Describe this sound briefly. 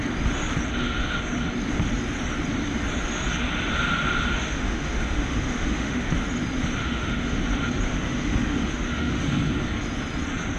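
Jet ski engine accelerating.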